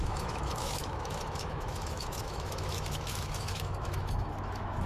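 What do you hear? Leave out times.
Metal climbing gear on a harness rack (carabiners and cams) jingling and clinking with the climber's movements, over a steady low rumble.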